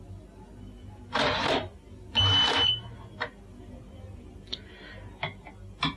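Small screwdriver working the trimmer potentiometers on a circuit board: light clicks and two short scraping bursts, the second with a brief high-pitched beep in it about two and a half seconds in.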